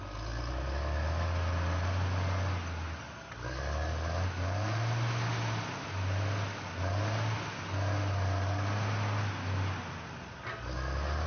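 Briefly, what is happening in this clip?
Cat 535C grapple skidder's diesel engine revving up and dropping back again and again as the machine drives and turns.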